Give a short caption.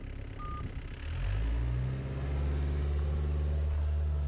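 Yanmar B55W-2 wheeled excavator's diesel engine running loudly as the machine drives and turns, its speed rising and falling several times. A travel alarm beeps steadily.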